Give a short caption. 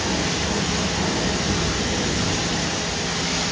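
Water hissing steadily from a hose spray wand and spattering on a pickup truck's paint during a final rinse with deionized water.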